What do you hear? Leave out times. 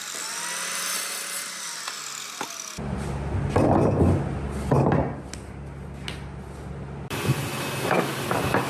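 Sliding compound miter saw making about six cuts through a clamped stack of wooden blocks, its whine rising and falling with each cut, the blade noise loudest while it bites the wood.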